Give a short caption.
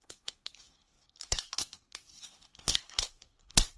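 Thin foil wrapper crinkling and tearing as it is peeled by hand off a plastic toy-capsule lollipop, in long crackling stretches with scattered single crackles between.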